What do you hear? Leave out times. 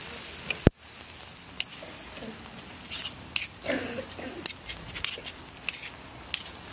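A knife blade clicking and scraping against steel kebab skewers as roasted meat chunks are pushed off them, in sharp irregular clicks.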